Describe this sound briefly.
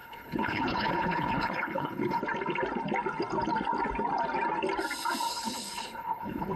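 Scuba diver breathing through an open-circuit regulator underwater.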